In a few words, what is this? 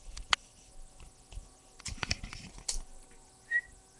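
handling noise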